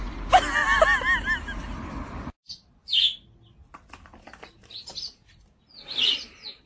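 Small birds chirping. First comes a quick run of repeated arching calls over a steady outdoor rumble, which cuts off about two and a half seconds in. After that come scattered short, high chirps and peeps, with a few faint taps.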